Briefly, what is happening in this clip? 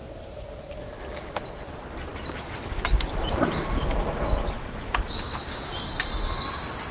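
Small songbirds giving short, high chirps and brief buzzy calls, scattered through.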